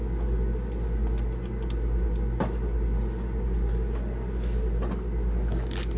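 Steady low machine hum in a small room, with a single sharp click about two and a half seconds in. Near the end a foil trading-card pack wrapper crinkles as it is picked up.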